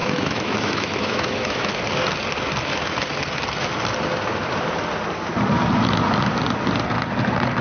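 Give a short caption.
Toy trains running on a layout: a steady rumble and clatter of wheels on track.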